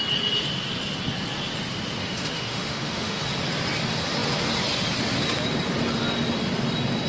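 Steady noisy rumble of a vehicle moving along a road, with no distinct events.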